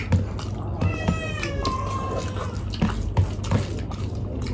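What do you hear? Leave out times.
Eating by hand from steel plates: fingers mixing rice against the metal and chewing, with scattered sharp clicks.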